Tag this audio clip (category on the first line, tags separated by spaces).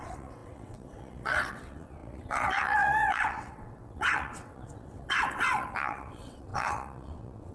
Sound effects > Animals
barking howling Phone-recording puppies rottweiler